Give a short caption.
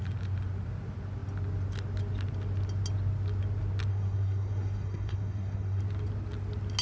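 A cat eating from a stainless-steel bowl: small chewing clicks and light clinks against the metal.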